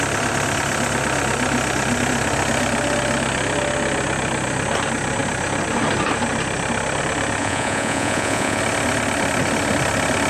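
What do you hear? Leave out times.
Yanmar B7 mini excavator's diesel engine running steadily while the machine digs.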